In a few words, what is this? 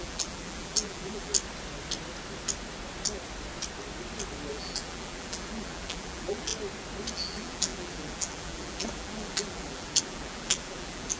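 ticking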